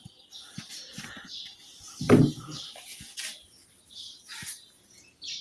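Small birds chirping on and off in short high calls, with a few light clicks and a louder dull thump about two seconds in.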